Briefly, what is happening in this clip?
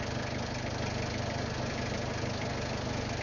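A van's engine running steadily, growing louder as it draws near and pulls up.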